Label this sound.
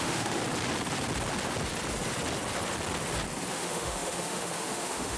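helicopter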